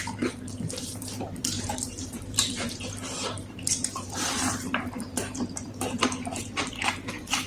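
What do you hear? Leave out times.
A person chewing and biting mouthfuls of chicken biryani close to the microphone: wet mouth sounds with many short, irregular clicks.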